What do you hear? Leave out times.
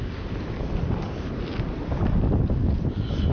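Wind buffeting the microphone in gusts over surf breaking on a beach.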